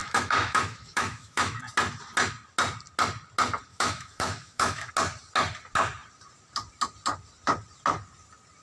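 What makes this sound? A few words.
hammer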